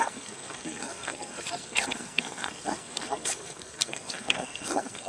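A litter of puppies lapping and slurping milk from shallow pans: a busy, irregular patter of wet lapping clicks.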